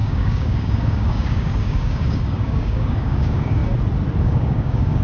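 Busy street ambience: a steady low rumble of road traffic with indistinct voices.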